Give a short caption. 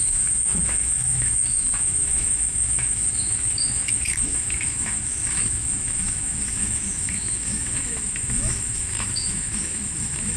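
Steady, high-pitched chorus of rainforest insects at dusk, one unbroken shrill drone, over a low rumble.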